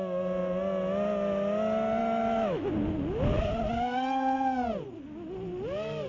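Motors and propellers of a 6-inch FPV quadcopter (Emax ECO II 2207 1900KV motors, HQProp 6-inch three-blade props) whining as the throttle changes. The pitch holds steady for about two and a half seconds, drops sharply as the throttle is cut, surges back, then rises and falls several times near the end.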